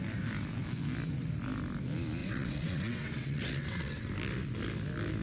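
Several motocross bikes running hard along the track, their engines rising and falling in pitch as the riders work the throttle.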